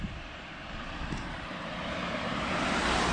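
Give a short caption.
A car driving past on the road.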